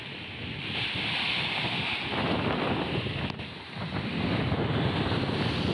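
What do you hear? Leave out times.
Rough sea surf surging and breaking in stormy weather, with strong wind buffeting the microphone in gusts.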